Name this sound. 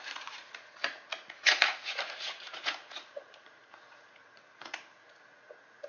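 plastic binder pocket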